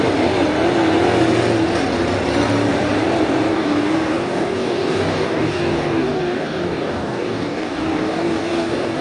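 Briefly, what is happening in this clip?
IMCA Modified dirt-track race cars' V8 engines running as the cars circle the track, a continuous drone whose pitch wavers up and down as they come on and off the throttle.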